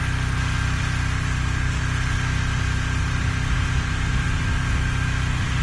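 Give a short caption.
Small engine of a towable backhoe trencher running steadily, with a thin steady whine above the engine note.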